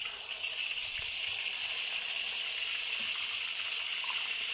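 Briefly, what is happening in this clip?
Slices of wet, garlic-and-salt-seasoned tempe sizzling steadily in hot frying oil.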